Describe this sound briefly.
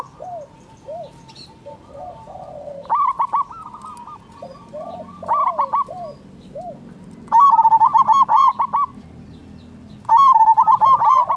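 Zebra dove (perkutut) cooing.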